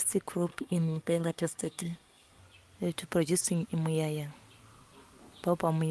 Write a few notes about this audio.
Margaret describes the many different traditional uses of Baobab